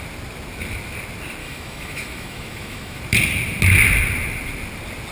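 Three sharp thuds of a football in play, echoing around a large indoor hall. The loudest comes about three and a half seconds in.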